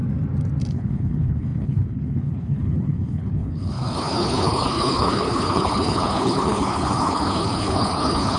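Steady low rumble of a moving vehicle; about halfway through, a loud rushing hiss suddenly joins and holds steady.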